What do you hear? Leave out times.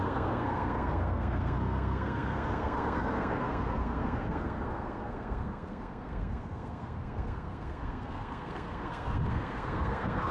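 Traffic on a city street: cars driving by.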